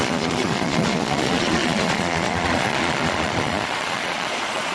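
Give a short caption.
Long Island Rail Road M7 electric multiple-unit train pulling away from a station.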